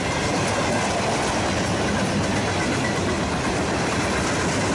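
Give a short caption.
Freight cars of a CSX garbage train, flatcars carrying waste containers, rolling past at close range: a loud, steady noise of steel wheels running on the rails.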